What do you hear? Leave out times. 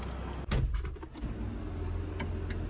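A vehicle engine idling steadily.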